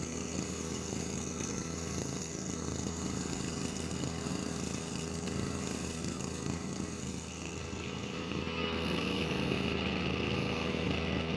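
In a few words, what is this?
brush cutter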